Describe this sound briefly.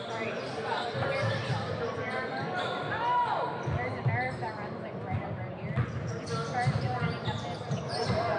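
Indistinct chatter of players and spectators echoing in a large gymnasium, with a basketball bouncing on the hardwood court.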